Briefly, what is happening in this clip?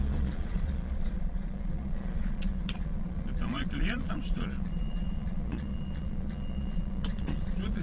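Scania S500 truck's diesel engine running steadily at low revs, heard from inside the cab.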